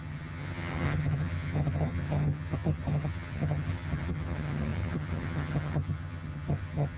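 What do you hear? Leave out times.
A car driving through deep flood water in hurricane rain: water sloshing and splashing around the tyres, with heavy wind noise on the microphone and a low engine hum underneath.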